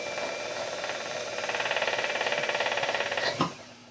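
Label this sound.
lathe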